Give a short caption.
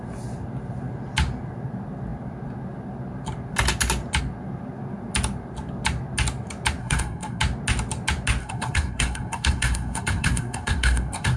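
Mechanical keyboard with clicky blue switches: a few single key presses.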